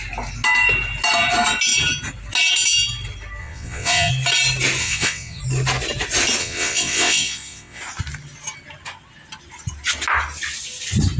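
Metal pieces of an aftermarket motorcycle exhaust, the header pipe and muffler, clinking and ringing several times as they are handled and knock together in their box.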